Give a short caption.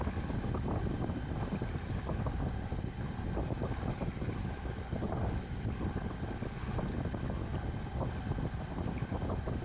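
Wind buffeting the microphone on a sailboat under power, over the steady drone of the boat's engine.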